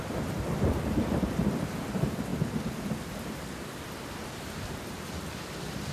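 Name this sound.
thunderstorm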